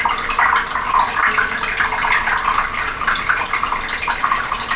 Povoa Das Leiras, Portugal, waterpipe - waterpipe
stereo microphone inside a concrete waterpipe, world listening day, recorded together with Ginte Zulyte
18 July 2012, 14:45